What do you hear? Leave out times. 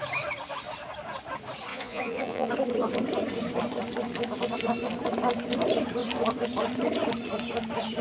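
Guinea pigs eating banana: faint chewing and scuffling clicks with occasional short high chirps.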